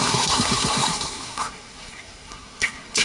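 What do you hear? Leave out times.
Modified Miele toy washing machine spinning up with water in its drum.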